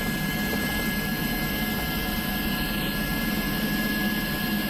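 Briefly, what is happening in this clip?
Aérospatiale SA 341F Gazelle helicopter in flight, heard from inside the cabin: its Turbomeca Astazou turboshaft gives a steady whine with several high tones over the low rotor noise. The level stays even throughout.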